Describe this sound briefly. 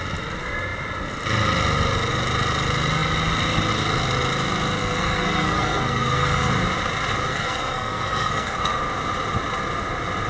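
Farm tractor with a rear-mounted forestry mulcher running steadily as it grinds stumps and brush: a steady high whine over a low, shifting engine rumble.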